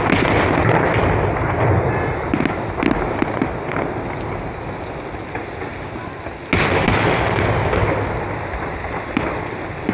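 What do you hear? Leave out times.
Aerial firework shells bursting.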